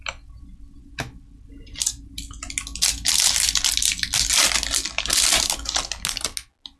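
Foil wrapper of a trading-card pack crinkling and tearing open, loudest from about two and a half to six seconds in, after a few light taps.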